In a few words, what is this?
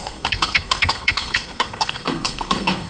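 horse hooves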